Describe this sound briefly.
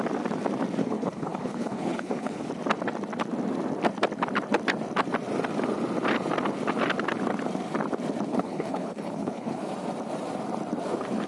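Yamaha R15 motorcycle's single-cylinder engine running steadily on the move, with wind rushing over the microphone.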